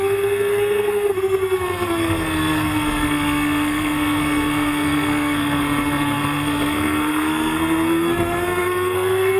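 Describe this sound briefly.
Sport motorcycle engine at full track speed, recorded onboard. Its note climbs and falls several times as the rider accelerates and eases off, with sudden breaks at gear changes, over a steady rush of wind and road noise.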